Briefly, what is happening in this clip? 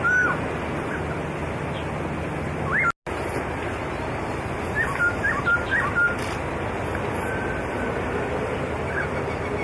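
Black-throated laughingthrush singing: short phrases of clear whistles.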